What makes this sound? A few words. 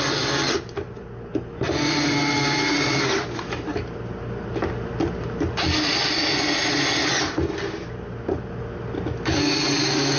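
cordless drill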